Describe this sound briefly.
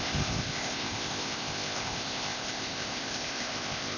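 Waterfall spilling in several streams over rock steps into a pool: a steady, unbroken rush of falling water.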